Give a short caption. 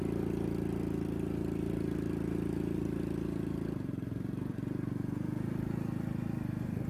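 Motorcycle engine running under way, its note steady for long stretches.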